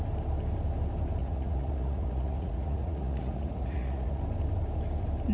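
Steady low hum of a minivan idling, heard inside the cabin, with a few faint clicks from a small cosmetics package being handled about midway.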